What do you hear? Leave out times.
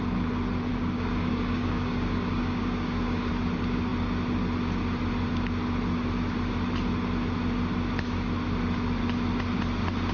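Diesel engine of a John Deere tracked feller buncher running steadily under load while its saw head cuts and handles a tree.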